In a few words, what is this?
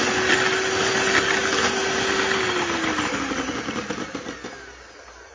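electric mixer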